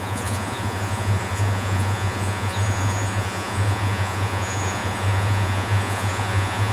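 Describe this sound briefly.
Diesel locomotive engines running with a steady low hum.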